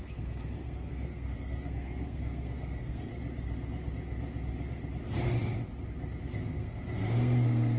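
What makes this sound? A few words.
truck engine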